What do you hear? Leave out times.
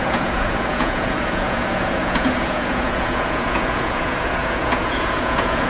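Glass steam distiller heating back up with a lemongrass charge.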